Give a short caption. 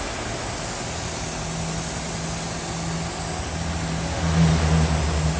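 Air spray gun hissing as it sprays paint onto a pickup body, over the steady low hum of a running motor, likely the air compressor feeding the gun.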